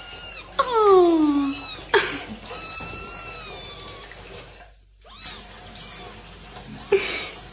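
Wet kitten sitting in a sink of bathwater meowing over and over, about eight high meows: one about half a second in sliding steeply down in pitch, and a longer drawn-out one in the middle.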